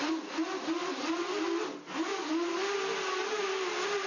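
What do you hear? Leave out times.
Twin brushless motors and propellers of a converted Double Horse 7000 RC toy speedboat running in a bathtub, churning the water.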